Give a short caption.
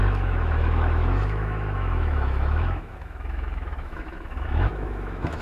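Off-road 4x4's engine revving in repeated bursts under load as the vehicle climbs a steep rock section, the pitch rising and falling and dropping back briefly several times.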